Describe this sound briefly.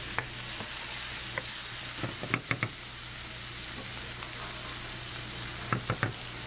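Beef pieces sizzling in hot oil in a nonstick frying pan, a continuous frying hiss. Now and then a wooden spatula clicks and scrapes against the pan as the meat, garlic and onion are stirred.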